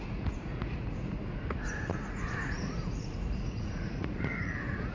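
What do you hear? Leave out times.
Crows cawing on and off, with small birds chirping high.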